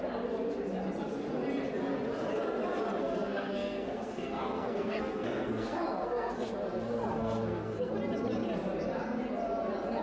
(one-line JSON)
{"title": "Rijeka, Croatia, Night Of Museums - Night Of Museums 2017 - MMSU", "date": "2017-01-27 20:15:00", "description": "Night Of Museums 2017 Rijeka", "latitude": "45.33", "longitude": "14.44", "altitude": "20", "timezone": "GMT+1"}